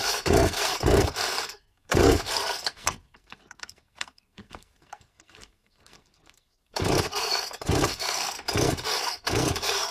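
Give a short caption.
Two-stroke Husqvarna chainsaw being pull-started: several loud bursts of cranking and sputtering that die away between pulls.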